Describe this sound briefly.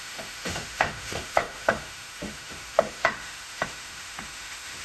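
Wooden spatula chopping and scraping raw ground beef in a cast-iron skillet.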